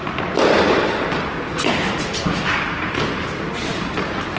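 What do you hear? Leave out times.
Tennis balls struck with rackets.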